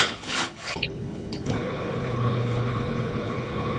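A few light clatters of sheet steel being handled, then from about two seconds in a steady electric motor hum from a powered bead roller running as it rolls strengthening beads into the sheet-metal floor patch panel.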